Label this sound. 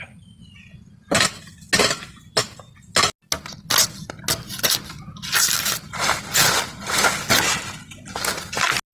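chopping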